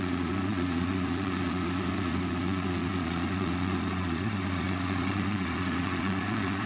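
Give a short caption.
Diesel engine of heavy road-construction machinery running steadily with a deep, constant hum.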